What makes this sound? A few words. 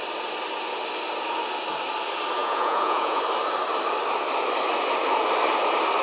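hair dryer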